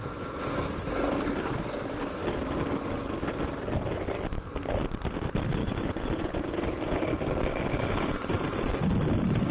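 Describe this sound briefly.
KTM adventure motorcycle engine running steadily while riding a gravel forest road, heard from a helmet camera under a steady rush of wind and road noise.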